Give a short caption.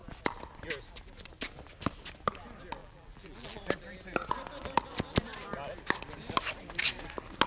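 Pickleball paddles striking a hard plastic ball during doubles rallies: sharp pops at irregular intervals, some loud and close, with the ball bouncing on the court between hits.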